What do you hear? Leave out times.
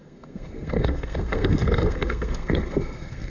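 Paintball markers firing.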